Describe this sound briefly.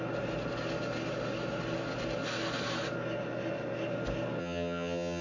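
Grizzly G0462 variable-speed wood lathe running with a steady hum, spindle at about 540 rpm, while sandpaper is pressed against a spinning pink foam blank.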